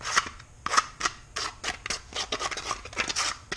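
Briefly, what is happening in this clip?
A hand file scraping back and forth across a plastic deer ear liner, shaping it.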